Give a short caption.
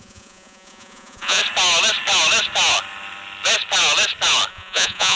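Paramotor engine and propeller heard from the ground as a steady drone, its pitch wavering slightly.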